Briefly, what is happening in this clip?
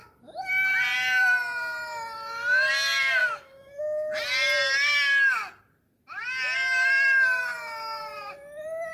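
Two domestic cats yowling at each other in an aggressive standoff: long, wavering caterwauls that rise and fall in pitch, one after another with short gaps.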